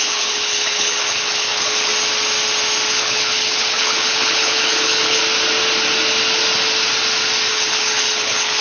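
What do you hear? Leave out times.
Battery-powered Ryobi One+ 18V shop vac running as a wet vac with its filter out, sucking water off a concrete floor: a steady motor whine over loud airflow hiss.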